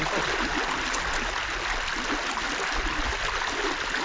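Mountain river water rushing steadily over a shallow, stony stretch: an even wash of flowing-water noise.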